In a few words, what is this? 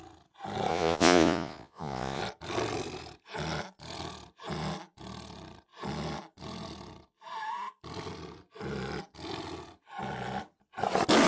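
big cat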